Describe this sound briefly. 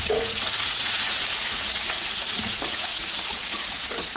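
Sesame oil sizzling hard in a stainless steel kadai with a tempering of mustard seeds, urad dal, fenugreek and curry leaves.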